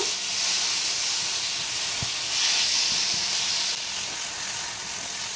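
Thick masala gravy sizzling steadily in a nonstick frying pan while roasted gram flour is stirred into it with a slotted spoon, with a couple of soft knocks of the spoon.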